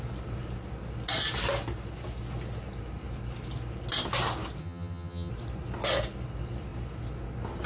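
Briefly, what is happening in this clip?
Spatula knocking and scraping against a nonstick wok while tossing a rice vermicelli stir-fry.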